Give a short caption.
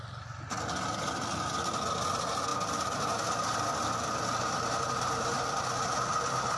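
John Deere tractor's diesel engine running steadily under load while its front-mounted reaper cutter bar cuts tall fodder grass, with a steady high whine over the engine.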